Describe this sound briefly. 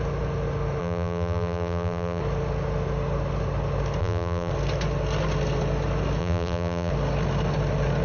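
Grillo 10.27 ride-on slasher mowing, its engine running steadily under load with a steady hum from the cutting deck.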